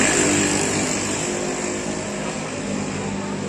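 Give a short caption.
A motorbike engine running close by. It starts loud and slowly fades as its pitch drops.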